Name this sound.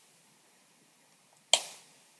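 computer mouse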